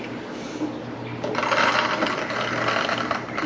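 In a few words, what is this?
peas pouring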